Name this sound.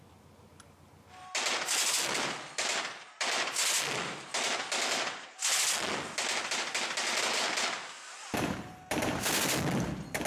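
gunfire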